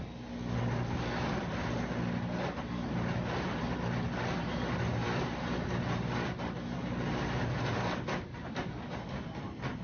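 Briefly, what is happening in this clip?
Motor-driven clog copying machine hollowing out the inside of wooden clogs.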